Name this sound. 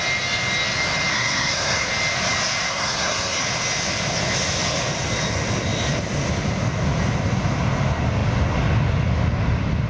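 jet engine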